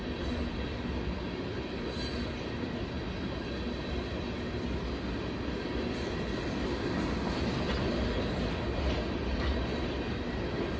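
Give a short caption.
Empty railroad tank cars of a freight oil train rolling past, a continuous steady rumble of wheels on rail. Scattered wheel clacks over the rail joints and faint steady high ringing tones ride over the rumble.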